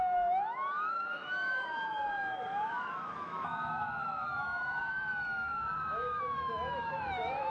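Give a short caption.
Several police sirens wailing together, their slow rising and falling sweeps overlapping out of step.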